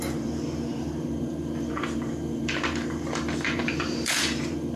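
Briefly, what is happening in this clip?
Scattered sharp clicks and taps from handling a glass wine bottle while pressing window-cling stickers onto it.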